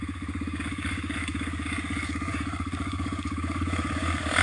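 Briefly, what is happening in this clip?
ATV engine idling steadily.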